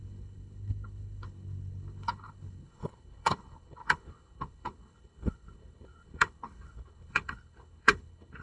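A small screwdriver clicking against a screw and the base of a diecast toy fire engine as the screw is fitted: a handful of sharp, irregular clicks, mostly after the first three seconds.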